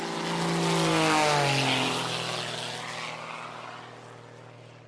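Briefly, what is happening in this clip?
An aircraft flying past.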